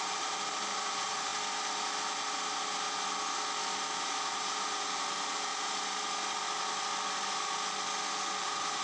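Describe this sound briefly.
Vertical milling machine running steadily, its motor and spindle giving a constant whine of several held tones over a mechanical hum.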